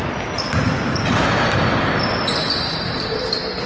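A basketball bouncing on a hard indoor court, with sharp impacts about a second in, and sneakers squeaking on the floor as players move.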